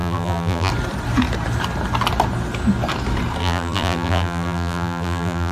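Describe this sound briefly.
A dog crunching and chewing a hard dog biscuit, making scattered, irregular crackling clicks. A steady low hum runs underneath.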